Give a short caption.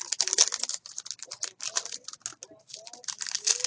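Foil wrappers of Bowman Chrome baseball card packs being torn open and crinkled by hand.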